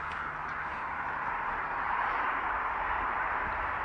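A steady rushing noise with no clear strokes or pitch, swelling slightly around the middle.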